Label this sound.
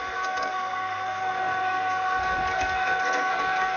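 electric motor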